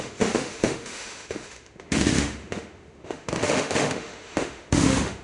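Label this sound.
fireworks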